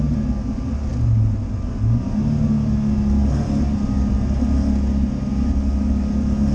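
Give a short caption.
MGB Roadster's four-cylinder B-series engine heard from inside the cabin while it is driven hard around a circuit.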